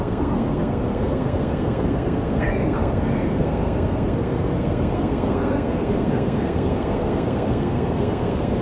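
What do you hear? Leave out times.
Ocean surf breaking and washing up a sandy beach: a steady, unbroken rush of noise.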